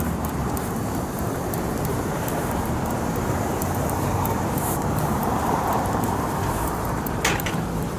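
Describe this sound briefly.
Street traffic and wind on the microphone: a steady rumble of car engines and tyres on a snowy road.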